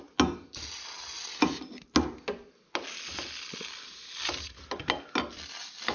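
Aerosol can of Evap Foam No Rinse coil cleaner spraying foam onto an ATV radiator in several hissing bursts, the longest about three to four and a half seconds in, with short knocks from handling between them.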